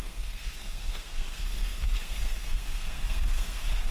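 Wind buffeting a helmet-mounted action camera's microphone while riding a mountain bike along forest singletrack, a low rumble that rises and falls, with faint scattered ticks and rattles from the bike and tyres over the leaf-strewn dirt trail.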